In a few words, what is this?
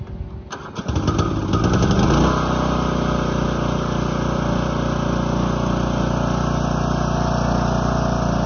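riding mower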